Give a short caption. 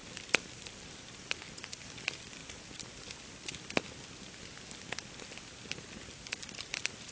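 Wood campfire crackling, with irregular sharp pops and snaps scattered throughout over a steady low background hiss.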